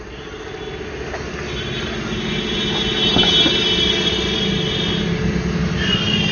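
Road traffic rumble growing louder as a heavy vehicle approaches, with a faint high whine over it in the middle. A single sharp click about three and a half seconds in.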